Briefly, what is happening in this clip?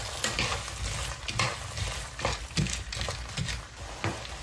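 Frozen green peas hitting hot melted butter in a nonstick frying pan.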